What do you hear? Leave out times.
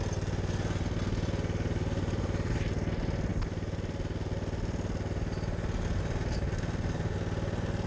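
Baja 200cc motorbike engine running at a steady speed while being ridden, with no big revs.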